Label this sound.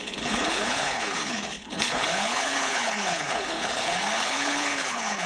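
blender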